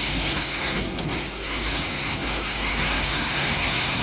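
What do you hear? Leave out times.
Passenger train moving slowly through the station, its wheels squealing on the rails in several high steady tones over a low rumble.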